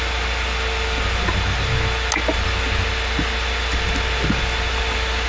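A few faint, sharp clicks of a computer mouse and keyboard as a password is typed in, over a steady low electrical hum.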